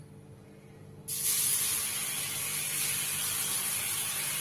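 Water poured onto a hot tawa (flat griddle), hissing and sizzling as it flashes to steam. The hiss starts suddenly about a second in and then holds steady.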